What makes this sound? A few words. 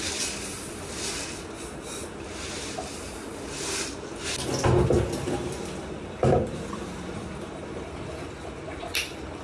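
pressure cooker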